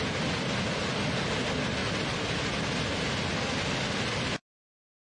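Large waterfall, a heavy volume of water falling in a steady, dense rushing noise that cuts off suddenly about four and a half seconds in.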